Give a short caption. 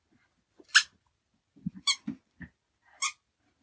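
A toddler's squeaker shoes squeaking with his steps: about nine short, high-pitched squeaks at an uneven walking pace.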